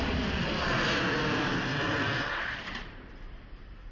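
Loud rushing rumble of an underwater mine detonation carrying on after the blast, then fading away about three seconds in.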